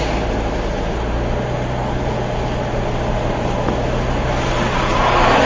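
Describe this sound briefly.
Steady road noise heard inside a moving car at highway speed: tyre and engine drone with a low hum.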